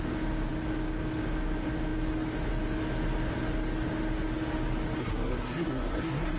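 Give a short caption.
A workboat's diesel engine running steadily with a low pulsing throb.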